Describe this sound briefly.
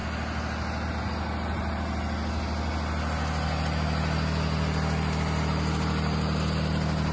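Iveco 8061 six-cylinder diesel engine driving a fire pump runs steadily under load.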